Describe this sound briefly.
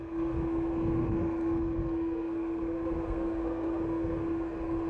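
Boeing 737-300's twin CFM56-3B1 turbofans at taxi idle: a steady, even whine over an uneven low rumble.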